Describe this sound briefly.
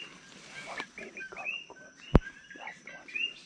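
Evening forest chorus of many short, high chirping calls repeating throughout. A steady thin high tone runs beneath them.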